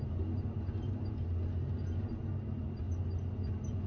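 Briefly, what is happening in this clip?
Diesel engine of a Tigercat 234 knuckleboom log loader running steadily at working speed, a constant low hum.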